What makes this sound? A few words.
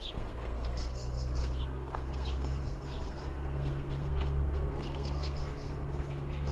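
bird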